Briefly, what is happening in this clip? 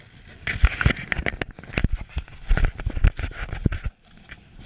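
Irregular crunching, clicking and scraping of footsteps and camera-handling knocks over icy, slushy cobblestones.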